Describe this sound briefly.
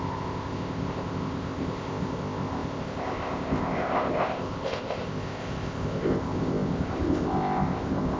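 Kintetsu 1233 series electric train running, heard inside the passenger car: a steady rumble of wheels and running gear with the steady whine of the VVVF inverter-driven traction motors. A few sharp knocks come through.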